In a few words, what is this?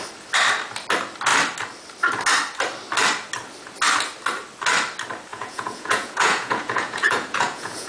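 lock pick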